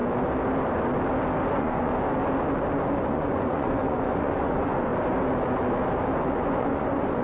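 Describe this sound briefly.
Drone's motors and propellers humming steadily, a whine whose pitch wavers slightly, over a rush of wind noise.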